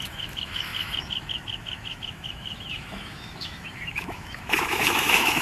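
A fast, even train of high chirps, about seven a second, runs for the first three seconds. About four and a half seconds in, louder water splashing starts: a hooked fish thrashing at the surface.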